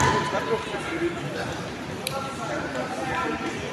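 Voices echoing in a large sports hall, loudest at the start, with one sharp knock about two seconds in.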